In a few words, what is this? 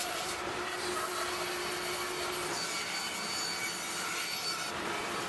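bandsaw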